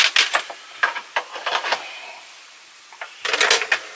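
Light clicks and knocks of cables and plugs being handled, then near the end a quick cluster of sharp mechanical clicks as the piano-key buttons of a Philips N2234 cassette recorder are pressed down, after which a faint steady hum starts.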